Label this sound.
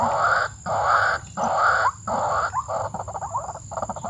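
waterhen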